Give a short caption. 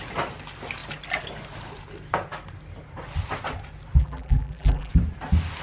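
Water splashing and trickling in a stainless steel sink as handfuls of puha (sow thistle) are washed and drained to rinse out sand and dirt.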